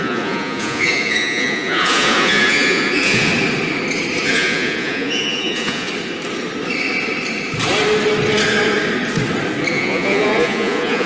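Badminton shoes squeaking and thudding on a court floor, with many short squeaks throughout, over a steady murmur of voices in a large, echoing sports hall.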